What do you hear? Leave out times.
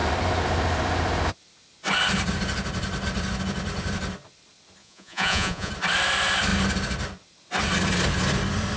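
Engine of the pallet-fork loader running steadily as the birch log is lifted onto the sawmill bed.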